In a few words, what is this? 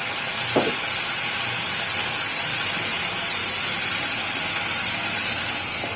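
frying pan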